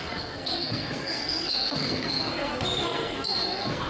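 A basketball bouncing on a hardwood gym floor, a few separate bounces, with short high squeaks of sneakers on the floor in a large echoing gym.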